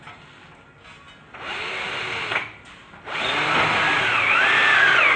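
Bosch cordless drill driving a screw into a window frame. It runs in two bursts: a short one about one and a half seconds in, then a longer one from a little after three seconds.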